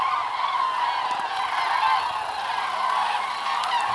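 A large flock of common cranes calling in flight overhead, many overlapping calls blending into a steady, continuous chorus.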